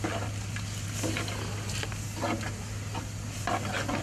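Metal spoon stirring beans in a large aluminium pot, with irregular scrapes and knocks against the pot; the sharpest knock comes near the end.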